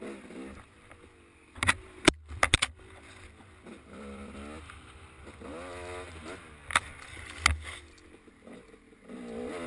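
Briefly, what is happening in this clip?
Dirt bike engine revving up and down as it climbs and picks its way over a rocky trail.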